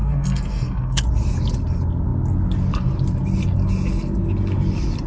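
A person chewing a mouthful of Burger King Quadruple Stacker burger, with a few faint wet clicks of the mouth, over a steady low hum.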